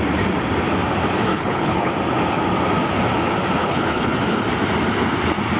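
Freight train tank cars rolling past on steel rails: a steady, dense rumble of wheels on track, with a faint thin ring about two seconds in.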